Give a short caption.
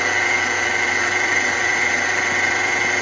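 KitchenAid stand mixer running steadily as it beats a cake batter, a motor whine with a few steady tones.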